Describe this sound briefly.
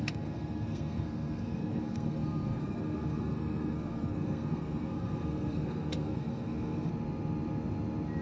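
Steady drone of an Airbus A320-family airliner's jet engines and rushing air, heard inside the passenger cabin.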